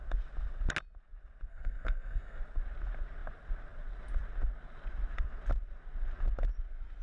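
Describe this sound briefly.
Mountain bike riding a dirt singletrack, heard from a helmet-mounted camera: a steady low rumble of wind on the microphone and tyres on the loose dirt.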